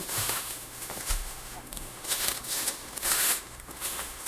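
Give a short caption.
Hands handling small cardboard trading-card boxes, with crinkling of wrapping and scattered light knocks and scrapes as the boxes are shifted and restacked.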